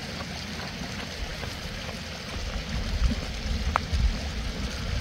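Steady outdoor hiss with wind rumbling on the microphone, the rumble growing stronger about halfway through, and one faint click near the end.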